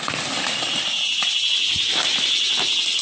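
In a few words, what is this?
insects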